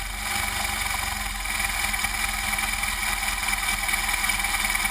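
2009 BMW R1200GS Adventure's boxer twin engine running steadily at low revs, close to idle.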